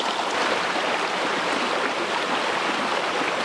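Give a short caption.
Steady rush of stream water running over rocks.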